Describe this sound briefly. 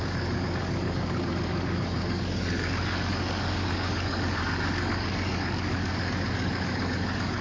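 Gehl swather's engine running steadily, heard from the operator's seat.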